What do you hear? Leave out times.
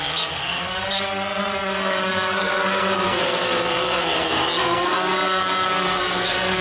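RC Timer S1100 octocopter's eight electric motors and propellers whining in hover, a steady multi-tone hum whose pitch dips and recovers several times as the motor speeds change.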